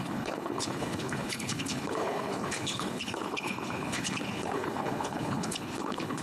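Tennis rally on a hard court: sharp racket strikes and ball bounces every second or so. Short shoe squeaks come about three seconds in, over a steady hall murmur.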